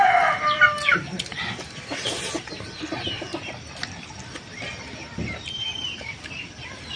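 A rooster crowing once near the start, a call of about a second and a half, followed by short high bird chirps now and then.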